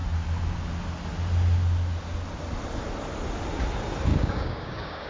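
Steady rumbling noise, heavy in the low end, with a single knock about four seconds in.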